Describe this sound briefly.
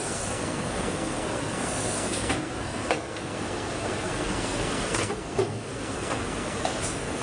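Steady loud hiss of running machinery, with a few short clicks and knocks scattered through.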